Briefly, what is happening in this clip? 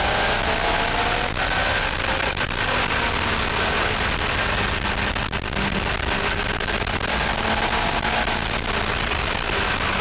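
Sport motorcycle on a racetrack, heard from on board: the engine runs at high revs, its pitch rising and falling through the corners, half buried under heavy wind noise on the camera microphone.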